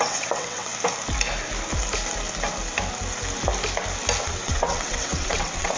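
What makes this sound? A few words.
stirring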